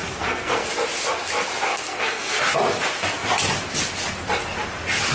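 Rottweiler panting in quick breaths while playing rough, with two louder short sounds, one about two and a half seconds in and one near the end.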